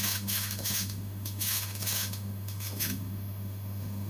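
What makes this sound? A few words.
handling noise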